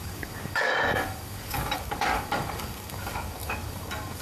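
Wooden spoon scraping and stirring through cooked brown rice in a stainless steel pot, fluffing it once it is done: a run of irregular scrapes, the loudest about a second in.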